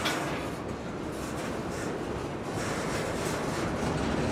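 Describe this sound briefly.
Freight train of covered hopper and tank cars rolling past at a grade crossing, a steady rumble of wheels on rail with clickety-clack over the joints.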